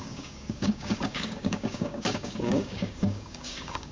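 Irregular small clicks and taps of fingers handling the saddle in the bridge slot of a flamenco guitar.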